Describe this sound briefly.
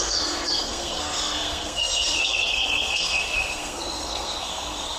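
Several songbirds singing in woodland, overlapping rapid trills and chattering phrases coming one after another, over a steady background rush.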